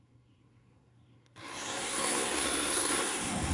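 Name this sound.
jigsaw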